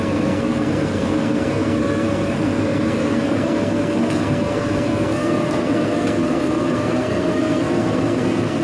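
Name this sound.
water spray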